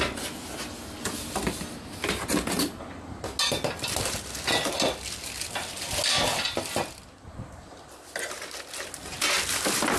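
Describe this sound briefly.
Hands unpacking a flat-pack steel shelf unit: plastic wrap crinkling, cardboard packing pieces rustling and scraping, and the metal panels knocking and clinking now and then.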